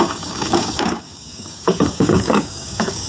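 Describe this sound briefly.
Socket ratchet clicking in short, irregular runs as the bolts of a car's underbody cover panel are undone, with scattered clanks of metal tools.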